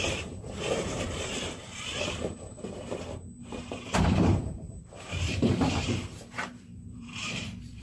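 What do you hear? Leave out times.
Small RC rock crawler's electric drivetrain whirring in stop-start bursts as it climbs over logs, with its tires and chassis scraping and knocking on wood.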